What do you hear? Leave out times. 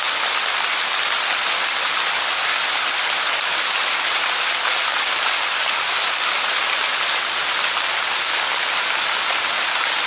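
Light rain falling steadily on a large Monstera leaf: an even wash of small drops with a few louder ticks scattered through.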